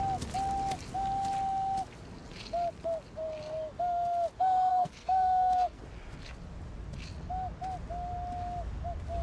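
Hand whistle, blown into cupped hands: a string of clear, dove-like notes, some short and some held, stepping slightly up and down in pitch.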